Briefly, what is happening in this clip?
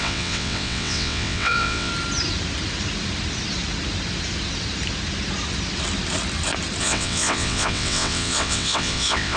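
Metal camp cookware and stones being handled.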